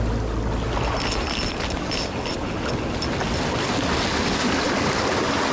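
Sea water washing and wind on the microphone, as a steady hiss that swells toward the end. There is one sharp click just after the start and a few faint light ticks.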